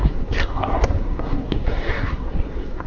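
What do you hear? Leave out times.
Close-miked chewing of soft cream cake, with many short, wet mouth clicks throughout.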